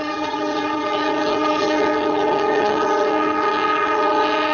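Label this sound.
train horn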